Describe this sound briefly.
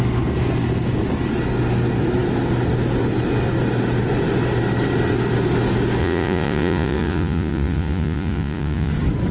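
Heavy diesel engines of bulldozers and dump trucks running steadily.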